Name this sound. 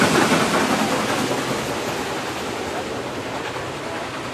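steam train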